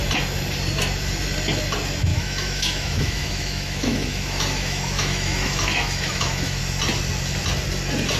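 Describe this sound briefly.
Construction site sounds: a steady low machine hum.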